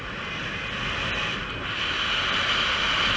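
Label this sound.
wind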